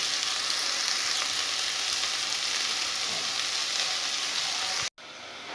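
Sliced onions sizzling steadily in a little oil in a non-stick kadai, fried to a medium brown and just done. The sizzle cuts off suddenly about four and a half seconds in.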